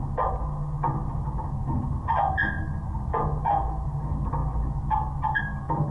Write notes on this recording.
Winter skiing tracks and lifts. Geophone on flag stick.